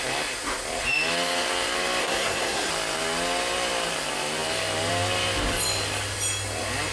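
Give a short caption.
Chainsaw running while cutting tree branches, its engine speed rising and falling again and again as the chain bites.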